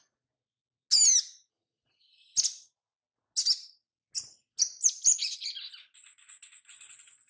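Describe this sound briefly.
Caged male sunbird calling.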